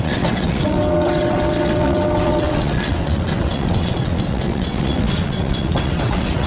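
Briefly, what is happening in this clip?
Freight cars rumbling and clattering steadily past a level crossing. Over them, a diesel locomotive's multi-chime air horn sounds the crossing pattern farther up the line.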